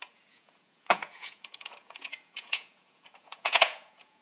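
Nerf Strongarm dart blaster being handled: a run of sharp plastic clicks and clacks, with a loud knock about a second in and a louder cluster of clacks near the end.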